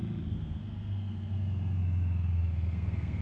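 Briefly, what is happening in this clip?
Mercedes E63 AMG's twin-turbo V8, breathing through aftermarket downpipes, a custom X-pipe and exhaust cutouts, running and pulling hard several times, its deep exhaust note swelling and easing.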